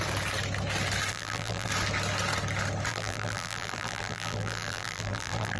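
Baking paper rustling and crinkling in irregular bursts as it is folded over and pressed down onto salmon fillets in a glass dish.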